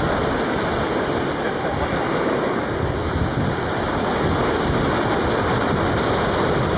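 Steady rush of small waves and sea wind, with wind rumbling on the microphone.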